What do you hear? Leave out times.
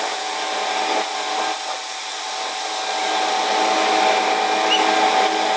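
Steady mechanical whine of construction machinery running.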